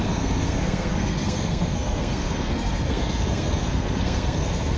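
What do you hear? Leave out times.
Express passenger train of LHB coaches passing at speed: a loud, steady rumble of wheels on the rails.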